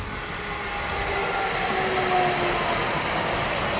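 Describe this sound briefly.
Deutsche Bahn ICE high-speed train running past the platform.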